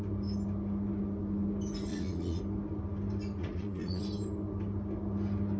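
Steady low hum in a small room, with faint rustling and light scratching about one and a half seconds in and again around three and a half seconds in as a backpack is handled at a desk.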